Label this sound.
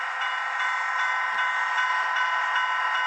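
model train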